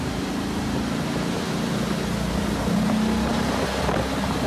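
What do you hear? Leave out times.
Jet-drive patrol boat powered by a 6.2-litre Ford V8, running at speed: a steady engine hum mixed with wind on the microphone and rushing water from the wake.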